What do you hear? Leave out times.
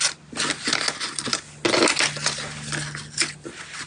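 Paper banknotes being handled by hand.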